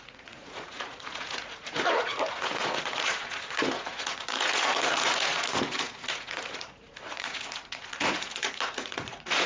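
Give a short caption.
Plastic bubble wrap being handled and unwrapped, rustling in irregular bursts.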